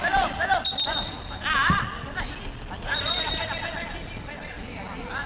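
Football players calling out to each other on the pitch, with two short, high-pitched whistles: the louder one about half a second in, the other about halfway through. A single sharp kick of the ball is heard about one and a half seconds in.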